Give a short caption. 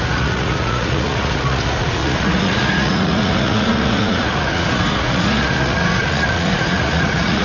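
Gas backpack leaf blowers running at full throttle, their engine pitch rising and falling as they are revved up and down, over the steady drone of a truck-mounted leaf vacuum.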